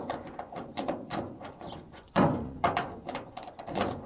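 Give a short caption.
Socket ratchet wrench clicking in irregular runs as a rusty bolt, freed with WD-40, is undone.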